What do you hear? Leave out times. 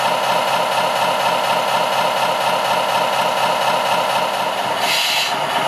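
Radio-controlled heavy-haul truck running steadily with an engine-like idling sound as it slowly tows a lowboy trailer loaded with a model excavator.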